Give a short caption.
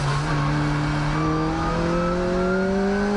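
Supercharged Lotus Exige engine under hard acceleration, heard from inside the cockpit.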